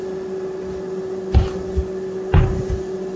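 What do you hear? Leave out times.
Footsteps of black Nike MD Runner 2 sneakers on a laminate wood floor.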